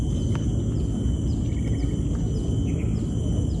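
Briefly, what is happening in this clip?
Insects droning in a steady, unbroken high-pitched tone over a low rumbling noise, with a few faint short chirps.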